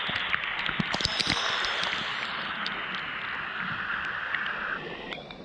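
Tumalog Falls' spray showering down over mossy rock, a steady rush of falling water with many drops striking the camera and microphone as sharp ticks. The rush drops off and gets quieter about four and a half seconds in.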